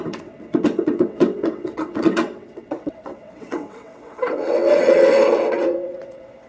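Workshop hand-work noises: a quick run of sharp taps and clinks with a faint metallic ring, then a rasping rub that swells for about two seconds and fades out.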